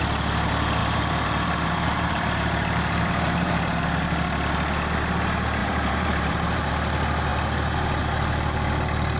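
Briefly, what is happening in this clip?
Massey Ferguson 240 tractor's three-cylinder diesel engine running steadily as it pulls a cultivator and levelling plank through flooded, puddled rice-field mud.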